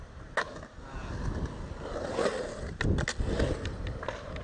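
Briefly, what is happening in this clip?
Skateboard wheels rolling on concrete, a steady rumble that swells and fades as the board rides over the park's humps and transitions, with sharp knocks of the board now and then.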